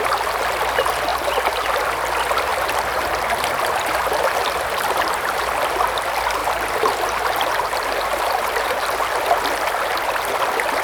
中路坑溪, 埔里鎮桃米里 - Stream
Stream
Zoom H2n MS+XY